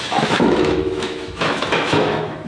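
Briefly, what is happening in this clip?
Two large stamped-steel replacement floor pans for a Porsche 912 being handled and fitted together: the sheet metal flexes and rattles.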